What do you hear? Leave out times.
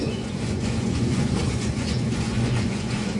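Hands pressing and levelling potting soil around a newly potted shrub.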